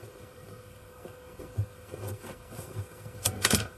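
Plastic parts of a desoldering gun's housing being handled and fitted together: soft taps and knocks, with two sharp clicks close together about three and a half seconds in. A faint steady hum runs underneath.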